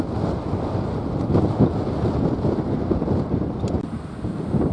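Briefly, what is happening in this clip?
Strong wind buffeting the camera microphone: a loud, uneven rumble that rises and falls with the gusts.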